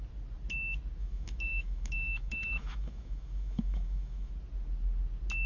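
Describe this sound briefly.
ANENG AN-101 multimeter's continuity beeper giving repeated short, high-pitched beeps as its test probes are touched together and parted.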